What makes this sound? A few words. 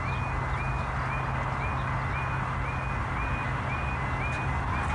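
level crossing alarm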